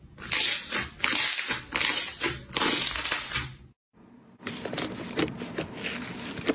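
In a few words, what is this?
slime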